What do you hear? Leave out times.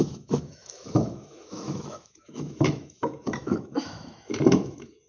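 Hands handling a switched-off domestic flour mill's cloth flour bag and container: a series of irregular knocks and thumps.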